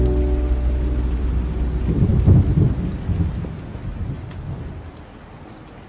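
Steady rain falling, with a deep rumble of thunder about one and a half to two and a half seconds in. The rain then fades down quietly toward the end.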